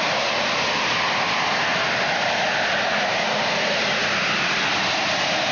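AV-8B Harrier's Pegasus turbofan running at hover thrust: a steady, loud jet noise with a faint whine that drifts slowly in pitch.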